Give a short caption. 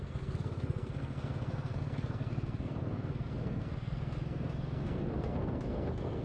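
Motorcycle engine running steadily with a fast, even pulse.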